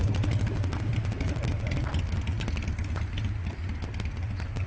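Road traffic going by: a steady low rumble that gradually fades, with light clicks and rustles from a phone camera carried along at walking pace.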